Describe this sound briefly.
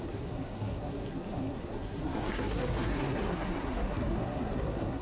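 Thunderstorm.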